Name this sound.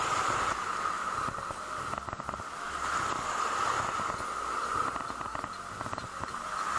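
wind and surf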